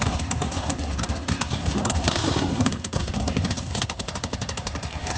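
Front-engine dragster's engine running with a rapid, choppy exhaust beat as the car rolls slowly, rising briefly in pitch around the middle.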